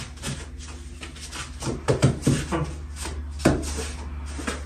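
Gloved hands working a lump of pide dough on a floured countertop: soft rubbing, then a cluster of dull pats and knocks about two seconds in, and a single sharper knock a little before four seconds, the loudest. A steady low hum runs underneath.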